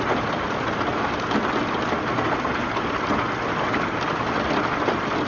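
Steady, soft rain: an even hiss of falling rain with faint scattered drop ticks.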